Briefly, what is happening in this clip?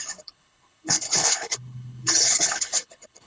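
Hands kneading a flour-and-water dough in a stainless steel mixing bowl.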